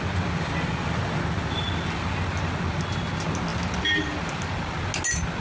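Hammer tapping metal on a Royal Enfield shock absorber: a few light clicks, then one sharp ringing strike about five seconds in. A steady low traffic hum runs underneath.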